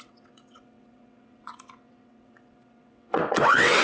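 Electric hand mixer with a whisk attachment switched on near the end, its motor spinning up with a quick rising whine and settling into a steady run as it whisks the liquid egg-and-gelatin mixture. Before it there are only a few faint small sounds.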